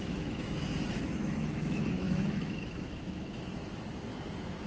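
Steady outdoor city background noise: a low rumble like distant traffic, swelling slightly about one and a half seconds in and then easing, with a faint steady high hum.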